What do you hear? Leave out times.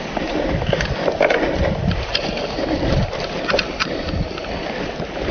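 Cyclocross bike ridden through a sandy, bumpy section: tyres churning over sand and rough ground, with the bike rattling and knocking sharply over the bumps.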